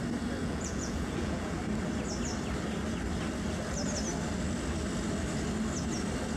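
Diesel multiple-unit local train approaching slowly, a steady low rumble with no horn. A bird gives a few short high downward chirps over it.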